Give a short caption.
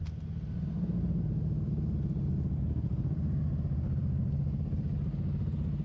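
Husqvarna supermoto's single-cylinder engine running at low speed and idling, a steady low engine note.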